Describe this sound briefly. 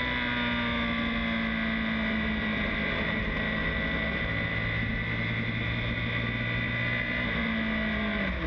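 Honda CBR1000RR inline-four engine under way at speed.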